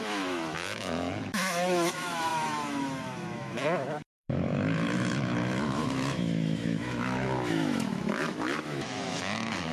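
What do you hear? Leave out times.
Dirt bike engines revving up and down on a motocross track.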